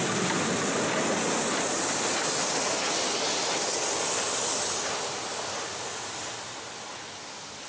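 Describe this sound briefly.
SNCF 231G 558 steam locomotive running through a station and past at speed.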